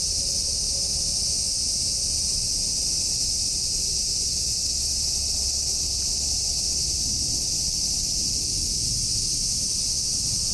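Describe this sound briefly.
Steady, high-pitched insect chorus, with a faint low rumble underneath.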